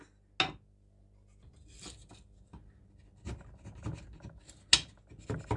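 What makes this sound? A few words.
wood rasping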